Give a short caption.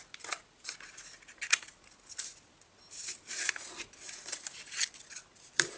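A sheet of origami paper being handled, folded and creased by hand: rustling and sliding paper, with several sharp crisp crackles as the folds are pressed flat.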